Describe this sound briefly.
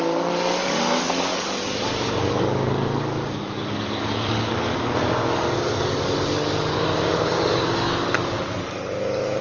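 Porsche Cayman GT4's flat-six engine revving up and falling back through the gears, with loud passes.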